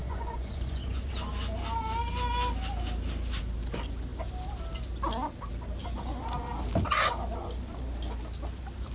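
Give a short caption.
Hens clucking and giving short calls on and off, with a steady low rumble underneath.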